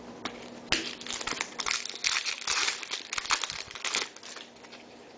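Trading card pack wrapper crinkling and tearing in the hands. A quick run of rustles from about half a second in, easing off near the end.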